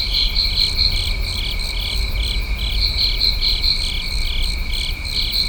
귀뚜라미 X 배수관 crickets within a covered drain
귀뚜라미 X 배수관_crickets within a covered drain